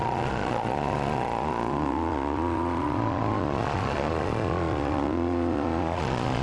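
Moto Guzzi V10 Centauro's transverse V-twin engine pulling the motorcycle along, heard from on board. Its pitch climbs slowly, drops sharply twice in the second half and climbs again each time, over a steady rush of wind.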